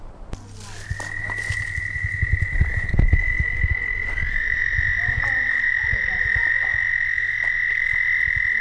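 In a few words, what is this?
animal call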